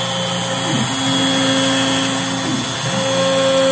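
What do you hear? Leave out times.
CNC router carving a 3D relief in wood: the spindle runs steadily while the stepper motors give shifting, stepping tones as the bit moves.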